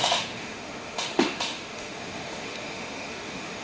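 A few light metallic clicks from hand tools being handled, about one and a half seconds in, over a steady fan-like hiss of the workshop.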